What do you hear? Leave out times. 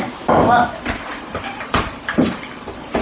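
A few light knocks and handling noises.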